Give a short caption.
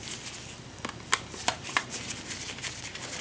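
Light clicks and scraping of metal as a metal mounting bracket is fitted to the side of a hard drive and its screw is driven in with a Phillips screwdriver.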